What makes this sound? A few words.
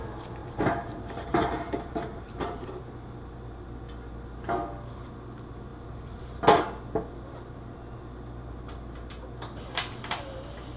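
dishwasher panel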